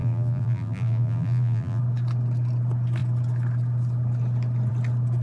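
A steady low hum, with faint light clicks and taps as a hinged jewellery presentation box is handled.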